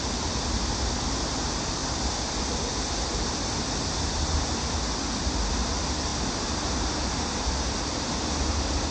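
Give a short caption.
Steady background noise on an elevated subway platform with no train present: an even rushing hiss over a low rumble, unchanging throughout.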